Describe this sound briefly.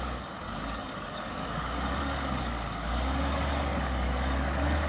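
Diesel engine of a Tata truck running as the truck crawls through muddy water, growing louder as it nears.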